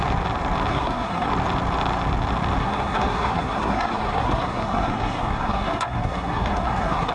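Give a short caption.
Allis-Chalmers WD45 diesel tractor's six-cylinder diesel engine running steadily under load while pulling a rollover plow through stubble.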